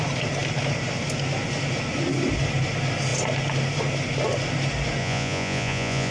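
Steady low background hum, with a few faint clicks and rustles of carrot sticks and jaggery being shifted by hand in an aluminium pot.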